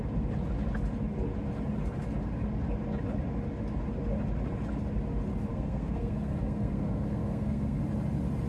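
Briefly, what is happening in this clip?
Semi-truck's diesel engine and tyre noise, running steadily at highway cruising speed, heard from inside the cab.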